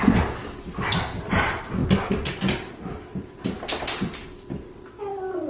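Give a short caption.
New Guinea singing dog howling in short spurts.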